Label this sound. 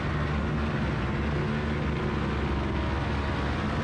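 motorcycle engine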